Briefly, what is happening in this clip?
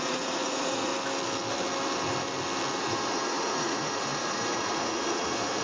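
Electric kitchen mixer grinder running steadily at full speed, dry-grinding dried red chillies, rice, poppy seeds and peppercorns into a powder.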